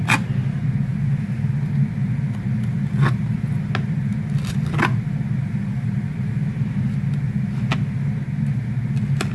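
Serrated knife cutting a spinach leaf on a plastic tray: scattered light clicks and scrapes of the blade against the tray at irregular intervals, over a steady low hum.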